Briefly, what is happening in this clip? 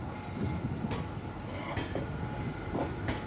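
Passenger coaches of a departing Indian Railways express rolling past, their wheels clicking irregularly over the rail joints with a thin steady squeal above the rumble.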